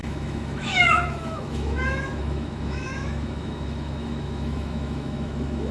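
A young domestic cat meowing: three short meows about a second apart, the first the loudest, then another starting near the end, over a steady low hum.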